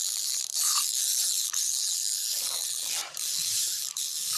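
Spinning fishing reel being cranked by hand: a steady, fine ratcheting whir from its gears.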